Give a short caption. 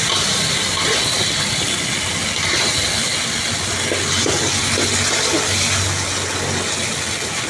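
Sweet-and-sour sauce and vegetables sizzling in a wok over a gas flame while a metal ladle stirs them, scraping and tapping against the pan.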